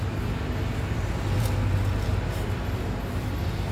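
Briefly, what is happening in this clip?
Metal spatula scraping frozen ice cream into rolls on a steel cold plate, with a few sharp clicks.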